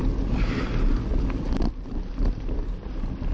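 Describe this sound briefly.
Mountain bike rolling along a sandy dirt singletrack: a steady low rumble from the tyres and frame, with scattered clicks and rattles over bumps.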